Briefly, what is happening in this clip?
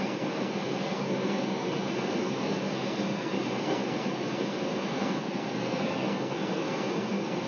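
C-130 Hercules turboprop engines running on the ground, heard from inside the cabin: a loud, steady drone with a constant low hum and propeller buzz.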